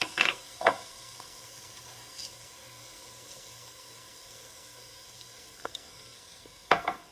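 Sliced onions sizzling steadily as they sauté in oil in a pot on a gas burner. A few sharp knocks of a spatula against the pot near the start, and again near the end.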